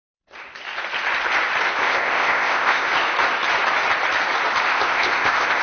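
Crowd applause, starting about half a second in and holding steady.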